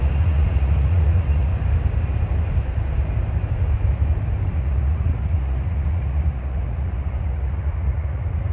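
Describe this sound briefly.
Twin rear-engined business jet at takeoff power, a deep steady rumble of jet engine noise that slowly fades as the aircraft rolls away down the runway.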